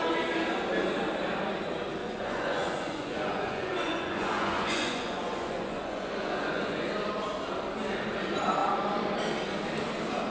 ESAD.CR, Portugal - ESAD.CR - Refeitório/Casa de Banho
Record with TASCAM DR-40.
Caldas da Rainha, Portugal, 27 February